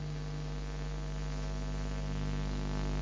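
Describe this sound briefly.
Steady electrical mains hum and hiss from a PA sound system, a stack of even steady tones that slowly grows louder, with a couple of faint clicks.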